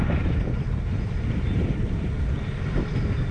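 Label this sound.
truck engine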